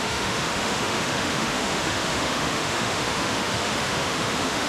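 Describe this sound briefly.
A mountain stream in heavy flow, pouring as white water over a steep rock slab: a loud, steady rush.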